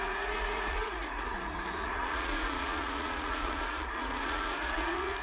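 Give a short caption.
Onboard sound of a 600 micro sprint car's engine racing on a dirt oval.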